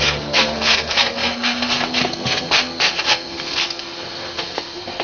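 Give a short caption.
A spoon scraping a brown-sugar spice mix off a paper plate into a pot.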